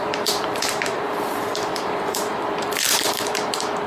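Plastic packaging crinkling with small scattered clicks as a bagged earring is unwrapped, with one louder crackle about three seconds in.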